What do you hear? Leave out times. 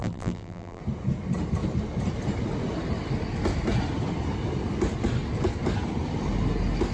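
Class 170 Turbostar diesel multiple unit passing at speed, its wheels clacking over rail joints and the level crossing in an uneven run of sharp clicks over a steady rumble.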